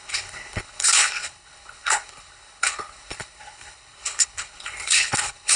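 Caulking gun and sealant cartridge being handled: a handful of short, sharp clicks and clacks at irregular intervals, the loudest about five seconds in, as the cartridge is fitted and the gun's plunger and trigger are worked.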